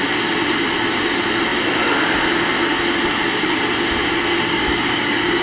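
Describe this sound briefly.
Steady hiss of analog television static (white noise).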